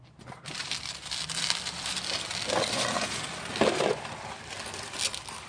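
Scraping and crinkling as an oil drain pan on a sheet of cardboard is dragged across a concrete garage floor, with a couple of heavier scuffs partway through.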